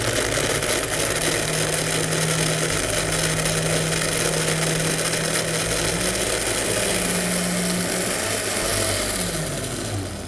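Countertop blender motor running at full speed, grinding hard soaked maize kernels in plenty of water. It switches on at once, its hum rises a little about two-thirds of the way in, then it winds down with a falling pitch near the end.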